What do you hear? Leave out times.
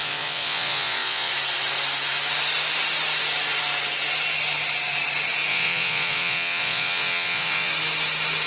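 Angle grinder fitted with a wire brush wheel, running against a broken steel ATV frame bracket to clean it back to bare metal for welding.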